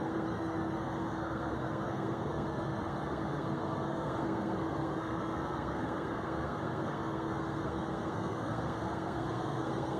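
A steady rushing hum with one constant low-middle tone, like building ventilation or other machinery running. It holds at the same level throughout, with no distinct crow calls standing out.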